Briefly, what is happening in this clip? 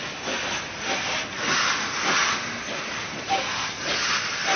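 Austerity 0-6-0ST saddle-tank steam locomotive chuffing slowly while shunting, with an even series of exhaust beats and a hiss of steam.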